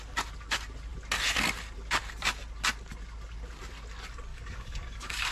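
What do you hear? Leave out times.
Shovel working wet concrete into a wooden form: a quick run of short scrapes and knocks.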